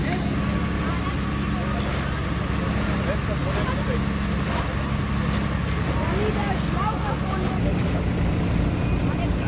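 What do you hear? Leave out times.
A fire engine running steadily with a low engine hum.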